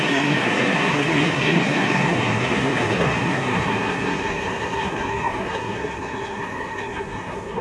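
Passenger coaches running past on the rails at about 20 mph, the wheels' noise fading steadily as the last coach goes by and the train draws away.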